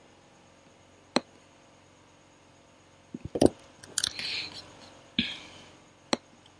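Scattered sharp clicks of a computer mouse and keyboard: a single click, then a busy cluster of clicks with a couple of short rustling noises around the middle, and a last click.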